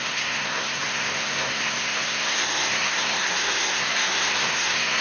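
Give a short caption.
Rubber granules pouring and sifting through a multi-layer vibrating sieve.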